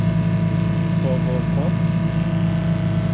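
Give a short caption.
Kohree water pressure pump running, a steady hum with several steady tones, as it pumps water through the tankless pool heater.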